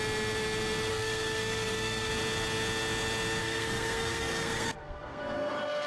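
2020 Honda CBR1000RR-R SP Fireblade's inline-four with a decatted OEM Akrapovic exhaust, at full throttle near 300 km/h over heavy wind rush; a quickshift from fourth to fifth just after the start drops the pitch slightly, then the engine note holds steady and high. About four and a half seconds in, the wind noise cuts out and the bike is heard passing by, its note falling sharply as it goes past.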